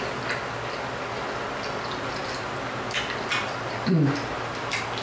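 A person chewing chitterlings close to the microphone, with a few small wet mouth clicks and smacks and one short falling 'mm' hum about four seconds in.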